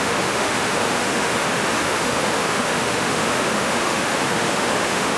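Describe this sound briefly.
Forest stream rushing over rocks in small cascades, a loud, steady rush of white water.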